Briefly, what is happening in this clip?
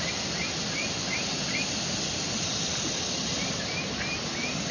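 Rural outdoor ambience: a steady hiss with short, high birds' chirps scattered through it in little runs of two to five.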